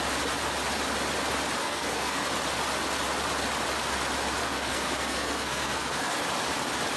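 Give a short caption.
Rushing water of a mountain stream cascading over boulders, a steady rush.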